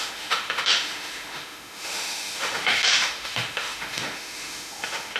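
Kitchen utensils and dishes knocking and scraping: a few sharp knocks, a brief scraping sound in the middle, then a run of light clicks near the end.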